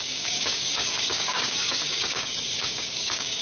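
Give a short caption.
Three-servo hexapod robot walking: its hobby servos whir with a steady high hiss, and its legs click regularly as it steps.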